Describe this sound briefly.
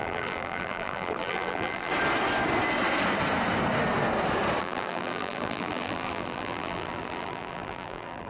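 Airbus A319 airliner's twin turbofan engines passing low on landing approach: a steady jet roar with a high whine that slowly drops in pitch.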